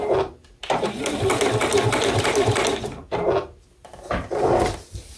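Juki DX7 sewing machine stitching at a steady rhythm through a fabric binding strip over foam board. It runs for about two seconds, stops about three seconds in, then goes in a couple of short spurts.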